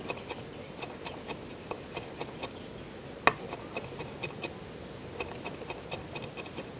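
Kitchen knife chopping ginger finely on a wooden cutting board: faint, quick knocks of the blade on the board, about three or four a second, with one louder knock about halfway through.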